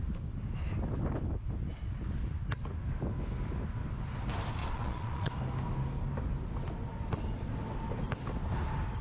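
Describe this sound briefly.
Wind buffeting the microphone in a steady low rumble, with scattered sharp knocks of a Voit Super Dunk basketball bouncing on a hard outdoor court.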